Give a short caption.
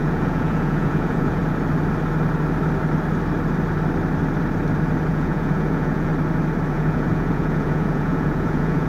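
Emergency vehicle's engine idling steadily close by, a loud, even, low hum.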